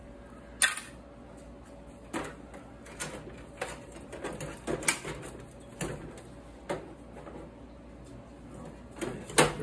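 Clanks and knocks of metal parts being handled inside a steel computer tower case while its drives are pulled: about a dozen separate sharp knocks at uneven intervals, loudest about half a second in and again near the end.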